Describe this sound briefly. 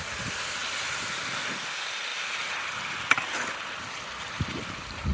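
Lamb pieces and onions sizzling in a wide metal pan over a wood fire while being stirred with a metal spoon, with a few knocks and a sharp clack of the spoon against the pan.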